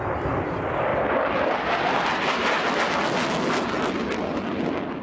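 A General Dynamics F-111's twin Pratt & Whitney TF30 afterburning turbofans as the jet flies a fast, hard turn: loud jet noise with a crackle through the middle, fading near the end.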